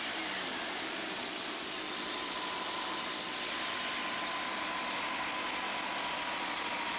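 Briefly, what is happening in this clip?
Small two-stroke engine of Echo outdoor power equipment running loudly under a constant rushing noise.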